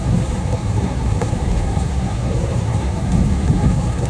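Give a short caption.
Light rain falling, with a steady low rumble of wind on the microphone and scattered faint ticks of drops.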